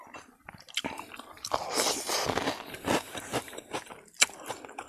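A person chewing and crunching crispy food close to the microphone, with irregular crackles and a few sharp cracks: a crisp pork rind wrapped in a leaf being bitten and chewed.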